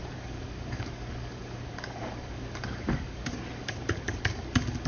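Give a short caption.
Typing on a computer keyboard: a few scattered key clicks.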